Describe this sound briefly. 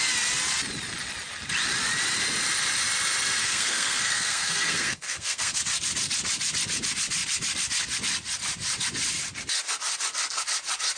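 Corded electric drill running under load, its motor pitch dipping and rising as it works first at a hole in a fiberglass boat transom and later spins a wire wheel against the crusted outboard mounting bracket.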